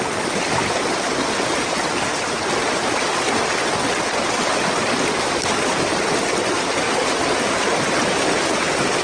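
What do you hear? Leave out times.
Water from the flooded pond rushing and churning through a breach in a beaver dam, a steady rushing with splashing.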